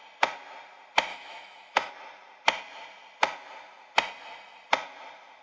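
Evenly spaced sharp knocks, one about every three-quarters of a second, each followed by a short ringing decay.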